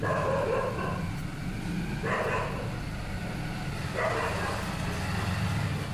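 A dog barking, three single barks about two seconds apart, over a steady low rumble.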